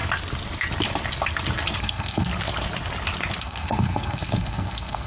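Corned beef fritters frying in hot vegetable oil: a steady sizzle scattered with many small crackles and pops.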